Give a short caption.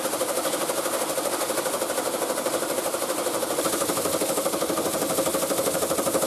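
Plastic crushing machine running and grinding scrap plastic into flakes: a steady mechanical clatter over a humming tone.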